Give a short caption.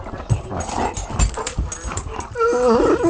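A dog scuffling and rustling close to the microphone, with many short knocks and thumps.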